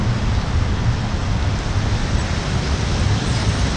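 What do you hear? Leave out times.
Street traffic noise, with an SUV driving slowly past close by.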